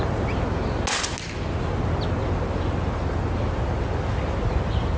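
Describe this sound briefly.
A single shot from a Daystate Alpha Wolf .22 pre-charged pneumatic air rifle.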